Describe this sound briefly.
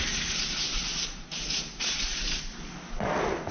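Metal clinks, taps and scraping as a combination tool picks caked dirt and sawdust off a Makita MEA3201M chainsaw's clutch and bar-mount area, with the bar and chain removed.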